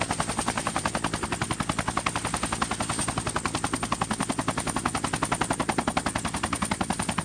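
Sustained automatic gunfire: an unbroken run of rapid shots at about ten a second, sagging in level near the end.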